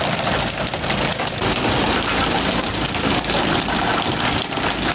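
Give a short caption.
Noise on a tuna fishing boat at sea: an engine running under splashing water, with frequent knocks as fish are flung onto the deck.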